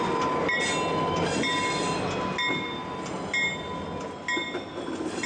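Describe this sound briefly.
Train hauled by an EMD GP40-2 diesel locomotive rolling by, the wheels squealing on the rails.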